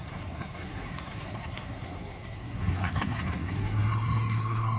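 Dodge van engine idling, then revving up about three seconds in. Near the end a steady high-pitched squeal sets in as the rear tyres start to spin on concrete at the start of a burnout.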